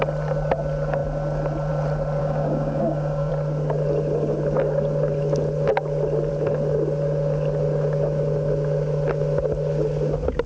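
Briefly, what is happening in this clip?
Steady motor hum heard underwater, with scattered clicks and bubbling, plausibly the dive boat's engine or air compressor carried through the water.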